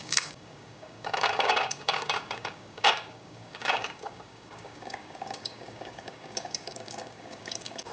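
Crackling of a small plastic clamshell container as it is handled and opened, with short rattles as blueberries are tipped into a plastic strainer. Near the end a thin trickle of tap water starts running over the berries into a small steel sink.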